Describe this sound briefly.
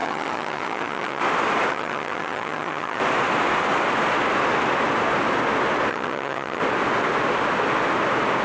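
Steady rushing of river water, an even noise that holds without breaks or changes.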